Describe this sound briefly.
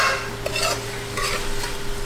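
A spoon stirring and scraping in a pot of food frying in oil.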